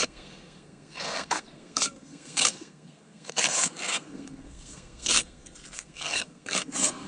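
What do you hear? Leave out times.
Small steel pointing trowel scraping lime mortar off a larger trowel and pressing it into brick joints.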